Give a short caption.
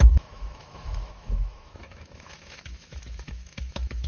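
Kitchen food-prep noises: scattered taps and knocks of utensils and a pan over a faint hiss.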